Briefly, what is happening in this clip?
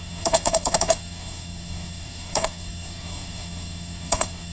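Computer mouse clicks, each a quick double tick of press and release. A couple of single clicks come first.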